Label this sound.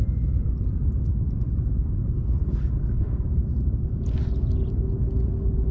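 rumble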